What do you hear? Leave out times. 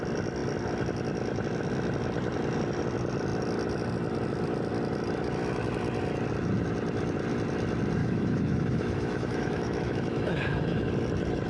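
Vittorazi Moster 185 single-cylinder two-stroke paramotor engine running steadily at cruise power in flight, its propeller pushing air past the pilot, with wind noise over it.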